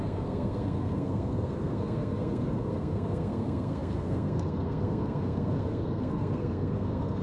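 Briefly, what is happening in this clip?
Steady, even cabin noise of a jet airliner descending, heard from a window seat: engine and rushing-air noise with a faint steady hum running through it.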